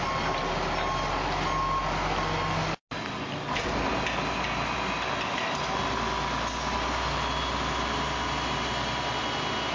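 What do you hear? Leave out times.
Mack MR front-load garbage truck's diesel engine running under the work of its Pak-Mor body's hydraulics.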